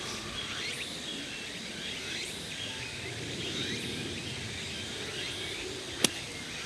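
Steady open-air background with birds chirping. Near the end comes one sharp crack: an approach wedge striking the ball out of bunker sand in a greenside bunker shot.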